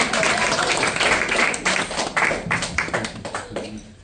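A small group of children applauding by hand, a short round of irregular clapping that thins out and fades near the end.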